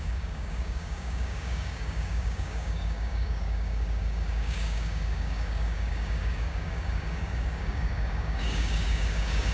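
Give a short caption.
BNSF diesel locomotive approaching: a steady low engine rumble that grows gradually louder.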